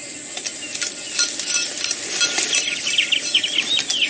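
A small bird chirping in a quick run of short high notes in the second half, over scattered light clicks and rustles and a thin steady high tone.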